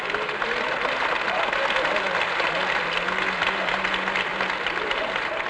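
Live theatre audience applauding, with some laughter, in answer to a joke in a comic monologue.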